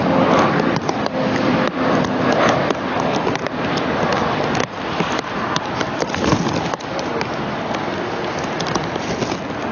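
Steady rushing noise of an Airbus A320neo's jet engines as it lands, easing off about halfway through, with many sharp crackles over it throughout.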